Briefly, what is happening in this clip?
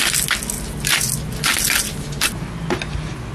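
Kitchen food-prep sounds.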